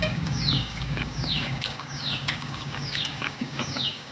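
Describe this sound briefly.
A chick peeping over and over, each peep a short note falling in pitch, with a few sharp clicks of metal tools.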